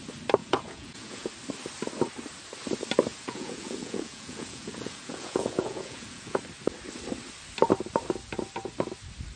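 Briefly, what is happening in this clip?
Wooden spatula scraping and stirring chicken frying in a large aluminium pan over a wood fire, over a steady sizzle.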